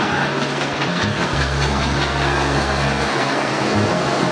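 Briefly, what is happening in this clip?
Cotton Belt 819, a 4-8-4 steam locomotive, running past at speed with its passenger train: a steady rushing noise of the engine and rolling cars.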